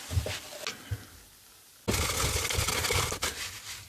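Gloved hands handling things on a work mat, with a couple of faint clicks. About halfway through comes a scratchy rustle of a tissue wiped against a clear plastic container, lasting a second or so, as isopropyl alcohol takes off a Baystate Blue ink stain.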